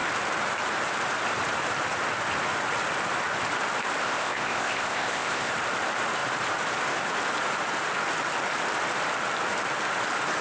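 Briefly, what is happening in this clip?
Steady rain falling, an even, unbroken hiss of drops.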